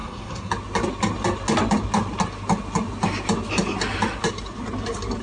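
A whisk clicking and tapping against the side of a stainless steel pot as a mixture is stirred: quick, uneven clicks, several a second.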